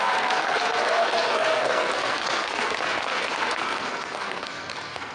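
Audience applauding, the clapping fading away steadily toward the end.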